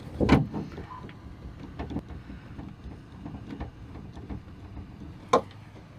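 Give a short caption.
Knocks and clicks from a hand working inside the door cavity of a 2010 Honda Civic, reaching for the screws that hold the door lock.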